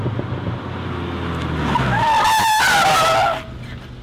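A VW Golf GTI Mk7's turbocharged four-cylinder engine runs as the car approaches. About two seconds in, its tyres squeal loudly for a second and a half as it slides to a stop. The squeal wavers, falls slightly in pitch and cuts off suddenly, leaving the engine idling quietly.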